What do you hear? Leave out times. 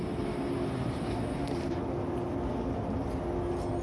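Shinano Railway 115 series electric train pulling into the station and slowing, with wheels clicking over rail joints and a whine that falls in pitch.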